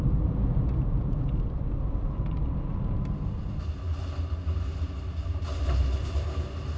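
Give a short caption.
Steady low rumble of engine and road noise heard inside a car's cabin.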